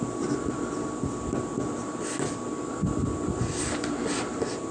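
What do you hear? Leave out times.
A pen writing on a paper card: faint scratching strokes and small ticks as words are written out by hand.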